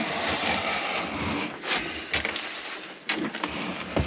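Handling noise from a nitro RC car being turned around and moved on a workbench: a rustling scrape for the first couple of seconds, then a few light knocks.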